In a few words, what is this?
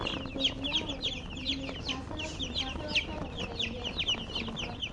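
chick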